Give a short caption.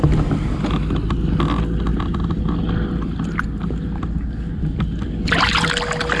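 Water splashing and swishing at the side of a small boat as a snook is held in the water by hand and released.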